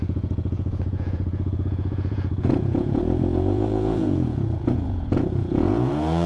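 Hawk 250's 230cc single-cylinder engine through an aftermarket JFG bolt-on exhaust, idling steadily and then revved in a few throttle blips from about two and a half seconds in, pitch rising and falling each time; very loud.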